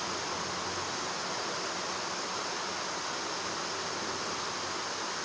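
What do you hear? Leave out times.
Steady hiss of flowing river water, unbroken and even, with no distinct sounds standing out.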